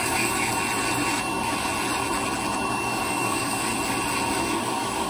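Podiatry rotary nail drill running steadily as its burr grinds down a thickened, layered toenail, a constant motor whine with a faint high tone.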